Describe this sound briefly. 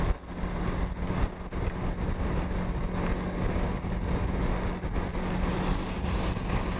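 Motorcycle engine running at a steady cruise, under a constant rush of wind noise over the microphone while riding in the rain.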